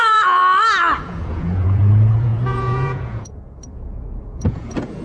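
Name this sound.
yell and traffic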